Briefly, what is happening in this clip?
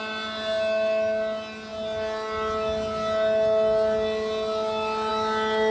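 ACA Allertor-125 8/12 outdoor warning siren sounding a steady alert tone: a loud, unwavering chord that swells and fades as the rotating horn sweeps past. The motor is reverse-wired, so the chopper and rotator turn the wrong way.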